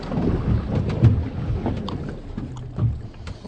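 Wind buffeting the microphone over water slapping against a small boat's hull, with a few light knocks.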